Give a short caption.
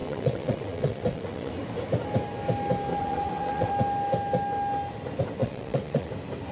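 Passenger train coaches passing at speed, their wheels clattering over rail joints in a steady clickety-clack.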